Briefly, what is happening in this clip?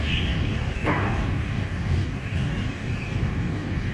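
Outdoor ambience.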